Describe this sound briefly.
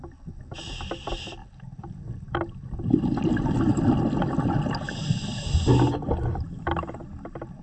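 Open-circuit scuba breathing underwater.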